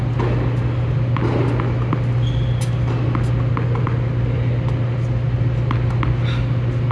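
Steady low hum of an indoor tennis hall, with scattered light ticks and pops and two brief high squeaks from play on the courts.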